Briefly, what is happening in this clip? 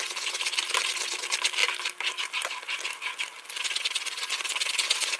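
Fudge mixture of milk, sugar and butter at a rapid boil in a stainless steel pot, a dense fast crackle of popping bubbles as a wooden spoon stirs it; the candy has not yet reached the soft-ball stage.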